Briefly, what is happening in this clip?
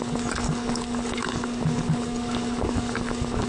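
Small clicks and crackles of fingers tucking wires into a model locomotive and pressing its die-cast shell into place, over a steady low hum.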